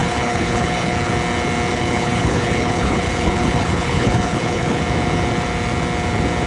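Small outboard motor with a home-made modified gear case running hard at a steady high pitch, water rushing and spraying past the lower unit as the aluminium boat planes at speed.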